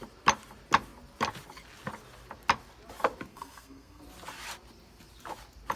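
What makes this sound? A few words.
rolling pin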